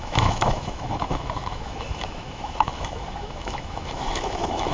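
Stream water sloshing and splashing around a hand lowering a small brown trout into the water to release it. A sharp knock comes a little under three seconds in.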